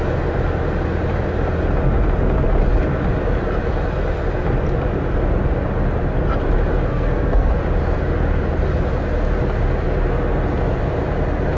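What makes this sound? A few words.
rumble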